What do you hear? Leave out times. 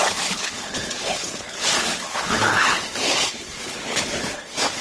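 A caver crawling on his belly through a tight, low cave squeeze: clothing shuffling and scraping over sand and rock.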